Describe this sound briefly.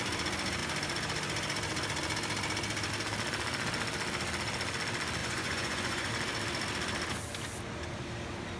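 Keestar LoopSEW65 automatic FIBC loop-attaching sewing machine running at speed, a dense rapid mechanical clatter as its needle stitches a polypropylene webbing loop onto woven big-bag fabric.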